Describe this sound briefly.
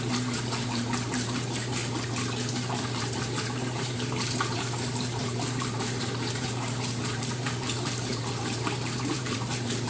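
Washing machine running with water flowing through it over a steady low motor hum.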